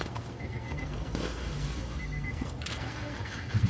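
Bubble wrap and plastic packaging crinkling and rustling in a few short bursts as an LED light panel is unwrapped, over a low steady hum.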